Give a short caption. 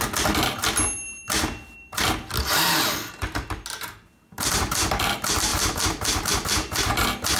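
Zbrojovka Brno Zeta manual typewriter being typed on: rapid, clattering key and typebar strikes in long runs, broken by a few short pauses.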